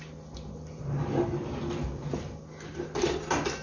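Wooden spatula stirring a thin flour roux and broth in a stainless steel Instant Pot inner pot: faint scraping and sloshing of liquid, with a few light knocks a little after three seconds in.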